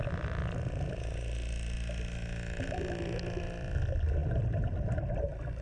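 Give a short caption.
Sound heard underwater beside a boat hull: a steady low mechanical hum with irregular gurgling bubble noise over it.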